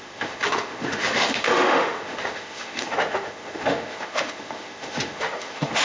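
A large cardboard shipping carton being opened by hand: scissors slit the packing tape, then the cardboard is pulled apart and folded back, with irregular scrapes, rustles and knocks. The loudest is a short rasp of tearing or scraping cardboard about two seconds in.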